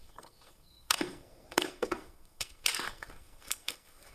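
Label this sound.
steel bar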